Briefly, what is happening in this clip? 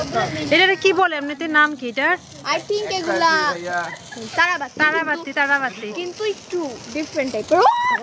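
People talking and calling out, several high-pitched voices overlapping.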